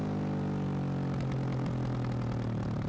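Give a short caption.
Rally cars driving past at speed with their engines revving hard and changing pitch as they go by. There are several passes, each with a short burst of hiss as a car comes closest.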